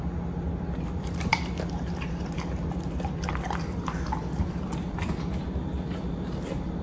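A Bernese mountain dog biting and chewing fresh strawberries: irregular short clicks from its mouth, the sharpest about a second in.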